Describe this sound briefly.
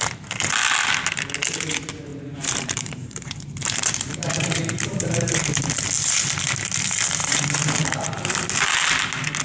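Foil-lined plastic candy wrappers crinkling and tearing as they are torn open by hand, continuing with a few short pauses.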